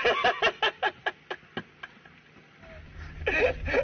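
A man laughing hard: a quick run of 'ha' pulses that slows and fades out, a short pause, then a fresh loud burst of laughter near the end.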